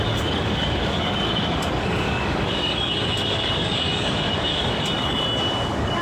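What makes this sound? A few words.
horn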